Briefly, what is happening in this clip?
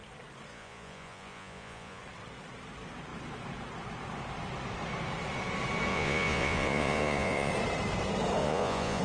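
Train noise on the line.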